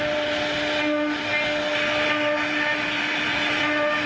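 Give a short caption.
CNC router spindle carving a wooden panel: a steady high-pitched whine with overtones over rough cutting noise as the bit works through the wood.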